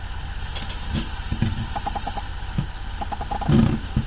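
Steady low background hum, with a few faint ticks and soft knocks as a hand moves a horse figurine on a desk.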